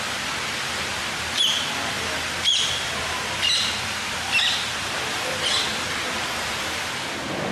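A bird giving five short, sharp calls, about one a second, over a steady background hiss.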